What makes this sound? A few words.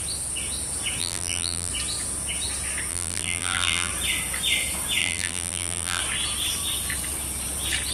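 birds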